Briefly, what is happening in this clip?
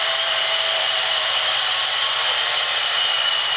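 Sawmill band saw ripping a log lengthwise.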